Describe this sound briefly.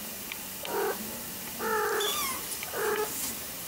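Maine Coon cats mewing.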